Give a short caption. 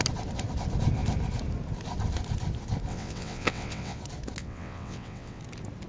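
Light, scattered clicks and taps of a knife cutting vegetables by hand over plastic bowls.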